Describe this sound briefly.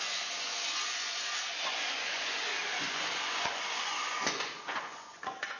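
Corded jigsaw cutting through plywood, cutting a plywood circle into quarters.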